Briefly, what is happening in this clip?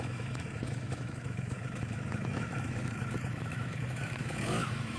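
Trials motorcycle engine running steadily at low revs.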